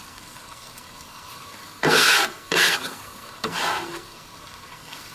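Metal bench scraper scraping across a wooden cutting board, three short scrapes with the first the loudest, gathering up chopped onion.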